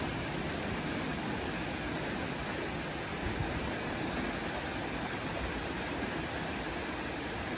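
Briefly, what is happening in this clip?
Water rushing steadily through the sluices in the lock gates as the lock chamber fills, the churning inflow that lifts a boat in a canal lock.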